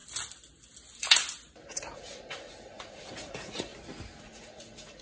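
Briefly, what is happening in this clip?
Dogs moving about on a hardwood floor.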